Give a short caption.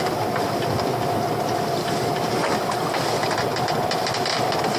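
Small outboard motor idling with a steady hum.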